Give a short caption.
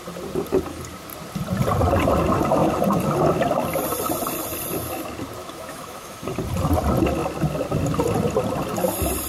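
Scuba breathing through a regulator underwater.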